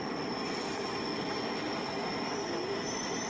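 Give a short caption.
Steady outdoor background noise.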